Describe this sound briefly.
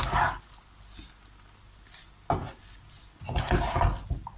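Wooden spoon stirring and tossing pasta in a non-stick pan.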